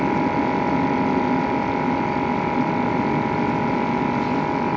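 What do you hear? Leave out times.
Steady machine hum with a constant high whine above it, unchanging throughout.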